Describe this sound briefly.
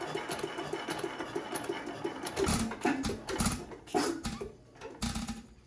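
1923 Fairbanks Morse 3 hp Z hit-and-miss engine.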